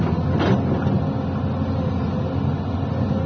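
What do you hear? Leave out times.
Diesel engines of a Hyundai crawler excavator digging and loading soil and a Mitsubishi Colt Diesel dump truck idling beside it: a steady drone whose pitch sways a little as the excavator works.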